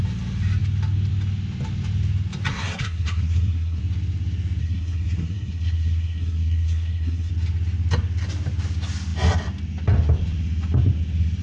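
Metal parts of a car quarter-window assembly being handled and fitted together on a workbench: scattered clicks and knocks, the loudest about nine and a half seconds in, over a steady low hum.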